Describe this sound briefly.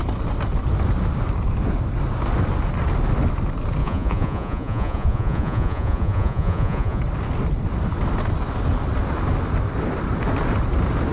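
Trek Slash 9.9 enduro mountain bike ridden fast downhill: tyres rolling over rough trail and the frame, chain and suspension rattling over bumps, with wind buffeting the action camera's microphone.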